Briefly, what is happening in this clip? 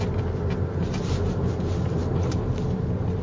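Steady road and engine noise of a car driving along, heard from inside the cabin, with a few faint clicks.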